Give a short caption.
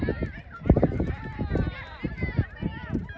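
Several voices shouting and calling across a soccer field during play, overlapping and raised.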